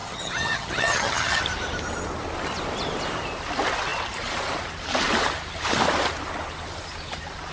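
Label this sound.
water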